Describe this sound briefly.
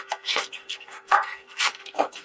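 A stack of glossy photo cards and a paper sleeve being handled on a table: quick papery scrapes, slides and taps as the cards are squared up and pushed into the sleeve.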